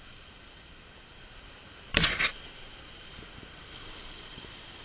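Steady hiss of surf breaking on the rocks below, with one short, loud rattling knock about two seconds in.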